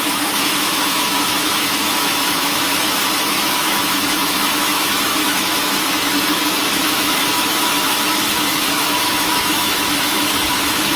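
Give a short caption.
Vertical band sawmill running steadily as its blade saws a wooden plank on the carriage: an even machine drone with a steady whine over a broad hiss.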